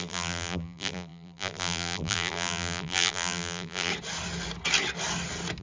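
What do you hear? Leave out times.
A 7/32-inch round file rasping across the cutter teeth of a Husqvarna 572 XP chainsaw chain in quick, repeated hand strokes, sharpening the chain.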